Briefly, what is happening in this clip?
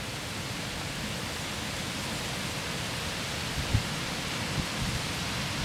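Wind buffeting the camera's microphone.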